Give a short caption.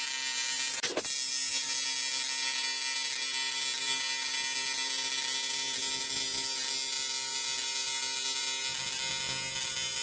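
TIG welding arc on quarter-inch aluminium.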